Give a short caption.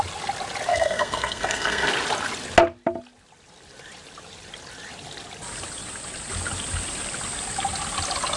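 Bamboo shishi-odoshi: water trickles and pours into the hollow bamboo tube, with a hollow tone that falls in pitch as the tube fills and tips.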